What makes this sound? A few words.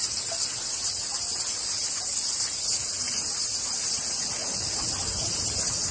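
hiss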